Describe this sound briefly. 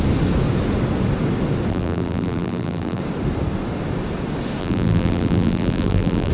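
Surf breaking on a sandy beach, a steady wash of waves that swells now and then.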